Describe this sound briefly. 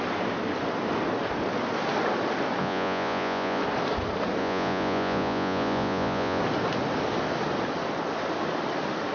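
Recorded ocean surf played through loudspeakers built into a sculpture: a steady wash of waves that swells and ebbs slowly.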